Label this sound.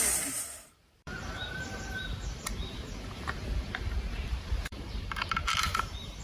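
electric planer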